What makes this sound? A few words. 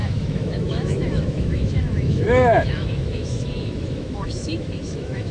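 human voice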